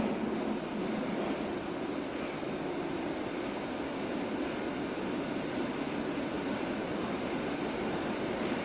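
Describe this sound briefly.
Metro train running, heard from inside the carriage: a steady rumble and rattle of the car.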